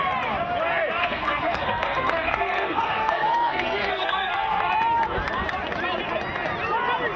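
Many voices shouting and calling out over one another at a lacrosse game, with no single clear word standing out.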